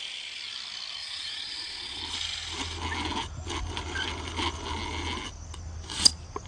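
An angle grinder fading out at the start, then a vintage hand-cranked drill boring into a wooden board: a rough rasping from the gears and bit that comes again with each turn of the crank. A few sharp clicks near the end.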